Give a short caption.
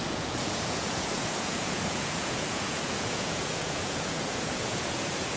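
Creek running high and fast, rushing and churning over rocks in whitewater just below: a steady, loud rush of water.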